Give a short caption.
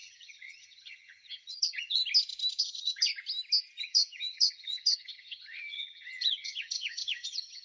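Songbirds singing: a dense run of quick chirps and trills, coming in bursts with brief lulls, with no kitchen sounds heard.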